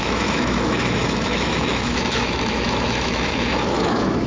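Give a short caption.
Brazing torch burning steadily while copper refrigerant tubing is brazed onto a compressor.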